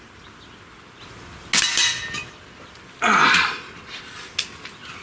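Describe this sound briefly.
Hatsan Torpedo 150 Sniper .25-calibre gas-piston air rifle, fitted with a suppressor, firing one shot.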